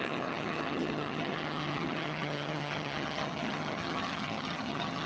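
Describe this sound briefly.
Hawker Hurricane's Rolls-Royce Merlin V12 engine and propeller as the fighter flies a display pass.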